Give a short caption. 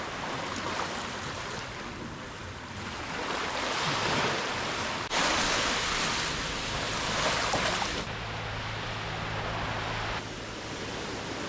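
Sea waves washing on the shore, with wind buffeting the microphone.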